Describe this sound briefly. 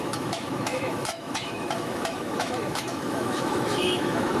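Metal spatula and ladle clattering and scraping against a large flat metal griddle as the rice is chopped and tossed.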